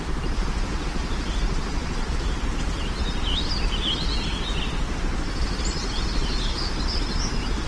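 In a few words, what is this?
white noise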